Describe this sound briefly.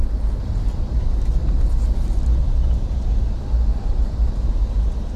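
Steady low rumble of a moving passenger train, heard from inside the car.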